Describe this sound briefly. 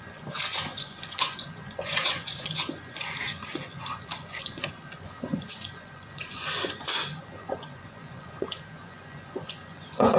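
A person eating noodles close to the microphone.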